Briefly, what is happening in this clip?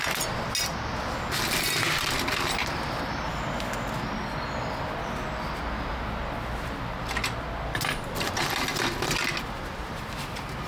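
Small pieces of mixed metal dross and slag clinking and rattling together as they are handled, in four short bursts of clatter over a steady low hum.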